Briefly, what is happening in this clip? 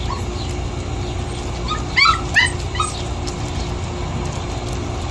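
Sheepadoodle puppies, about four and a half weeks old, giving short high-pitched yips.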